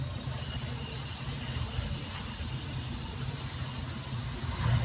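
A steady high-pitched hiss that switches on abruptly at the start and holds at an even level.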